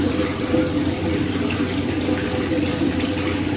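Bathroom sink faucet running steadily, water pouring into the basin.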